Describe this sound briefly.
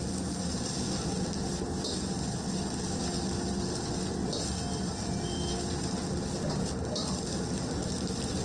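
Egg fried rice being stir-fried in a wok: a steady sizzle with many irregular knocks and scrapes of a metal ladle against the wok, over a steady hum.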